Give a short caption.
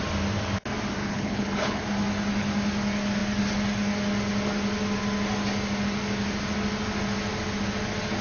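A steady low mechanical hum, kitchen machinery running.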